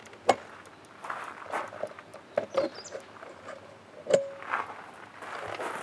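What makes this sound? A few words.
footsteps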